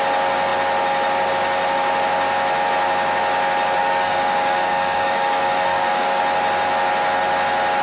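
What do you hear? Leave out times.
The V16 two-stroke EMD 567 diesel engine of a Nohab M61 locomotive running steadily under power, heard loud from inside its engine room, with a steady whine over the engine noise.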